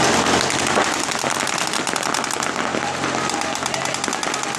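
Paintball markers firing in rapid strings of sharp pops, with the fastest, densest burst near the end.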